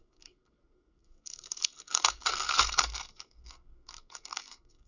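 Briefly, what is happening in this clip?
Foil wrapper of an Upper Deck Series 1 hockey card pack crinkling and tearing open in the hands.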